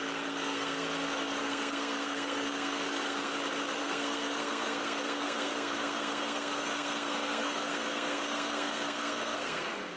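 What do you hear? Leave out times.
Countertop blender blending a thick mixture of mashed potato, eggs, milk and wine for potato punch.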